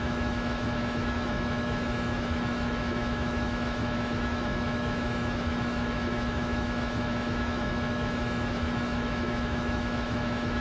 Fluorescent lightbulb hum buzz (Extended)
The hum buzz of an old fluorescent lightbulb in an office workspace. Could be used in something that has to do with level 0 of the backrooms.